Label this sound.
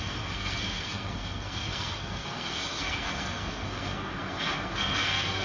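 machine drone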